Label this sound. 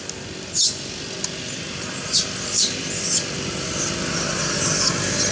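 engine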